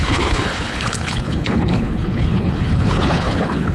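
Wind buffeting the microphone as a steady low rumble, with a few faint clicks about a second and a half and one and a half seconds in.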